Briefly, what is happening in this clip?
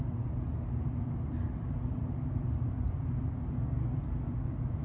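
Steady low rumble of a running vehicle.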